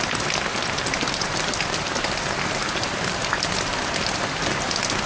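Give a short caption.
Steady rain falling on a surface: an even hiss scattered with many sharp ticks of individual drops.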